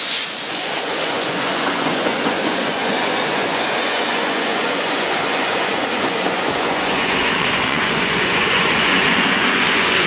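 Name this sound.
steam train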